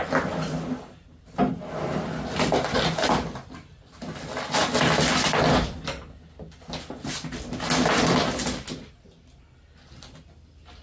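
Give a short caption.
Scrap being shifted and set down while loading a truck: irregular scraping, clattering and shuffling bursts.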